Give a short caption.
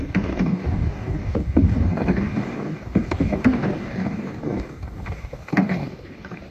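Paddling a small aluminium boat: wind rumbling on the microphone, water sloshing at the paddle, and several sharp knocks against the metal hull.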